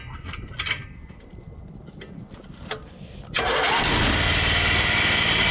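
A few clicks and knocks, then the motorized couch's 21-horsepower small engine starts about three and a half seconds in and keeps running steadily.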